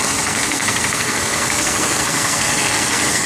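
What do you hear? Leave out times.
T380 multirotor drone in flight.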